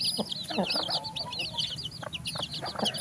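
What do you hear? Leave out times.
A flock of desi chicks peeping continuously, many short high cheeps overlapping, with a lower clucking now and then and scattered sharp taps.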